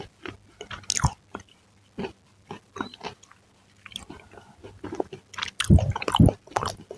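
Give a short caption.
Close-miked chewing of milk chocolate with whole hazelnuts and almonds: quiet, wet mouth sounds with small crunches as the nuts break.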